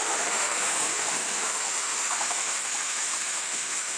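A steamed, marinated whole chicken deep-frying in very hot oil in a frying pan: loud, steady sizzling that eases slightly toward the end.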